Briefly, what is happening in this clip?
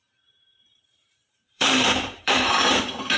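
A wooden spatula scraping and knocking against a non-stick pan as cooked vegetables are pushed out onto a plate.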